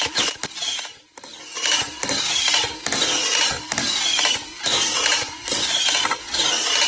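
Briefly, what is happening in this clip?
Toy M249-style soft-bullet blaster firing on automatic.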